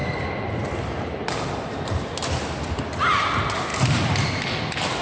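Badminton play in a busy sports hall: sharp racket hits on the shuttlecock and players' feet thudding on the court, with a few short high squeaks.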